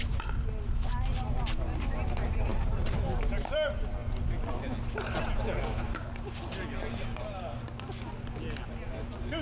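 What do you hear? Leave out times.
Pickleball paddles striking a plastic ball in rallies on this and neighbouring courts: sharp pops at irregular intervals, over a steady low rumble and hum.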